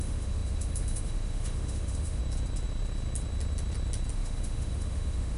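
Long fingernails clicking and tapping on a laptop keyboard during fast typing: light, irregular clicks over a steady low hum.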